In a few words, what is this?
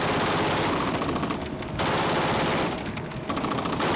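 machine gun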